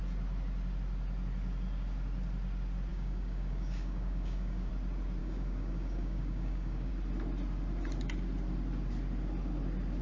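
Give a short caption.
Steady low hum and rumble of background machinery, with a few faint light clicks scattered through it.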